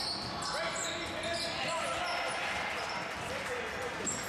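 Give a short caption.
Basketball being dribbled on a hardwood gym floor, with indistinct voices of players and spectators calling out in a large echoing hall.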